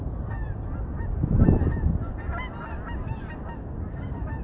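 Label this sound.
goose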